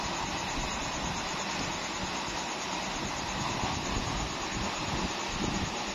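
Strong wind gusting over the microphone: a steady rushing noise with uneven low buffeting.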